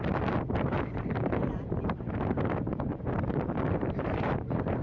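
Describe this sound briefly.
Wind buffeting the microphone: a loud, rough rumble that rises and falls unevenly in gusts.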